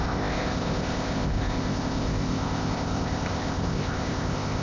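Two military helicopters in flight, one of them an OH-6 light helicopter: a steady drone of rotors and turbine engines with a low, fluttering beat.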